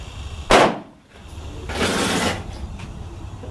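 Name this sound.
gunshot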